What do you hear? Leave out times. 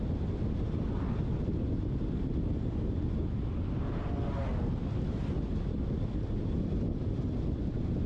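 Steady low road and wind noise of a car driving.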